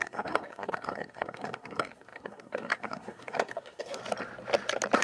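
Running footsteps on dry dirt and gravel close to the microphone, with the rattle and rustle of carried gear, as a player dashes between cover with an airsoft rifle.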